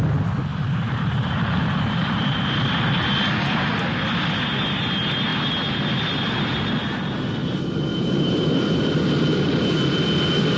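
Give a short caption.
Aircraft engines running.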